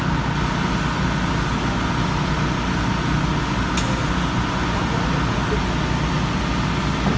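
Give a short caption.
Volvo EC55D mini excavator's diesel engine running steadily while its hydraulics move the boom and arm.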